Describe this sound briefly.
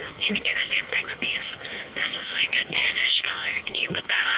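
A person whispering quietly, in short phrases with pauses between them.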